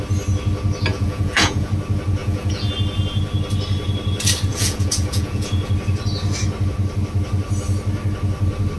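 A steady, pulsing mechanical hum with one sharp clack about one and a half seconds in, then a few lighter clicks and clatter of kitchen utensils near the middle.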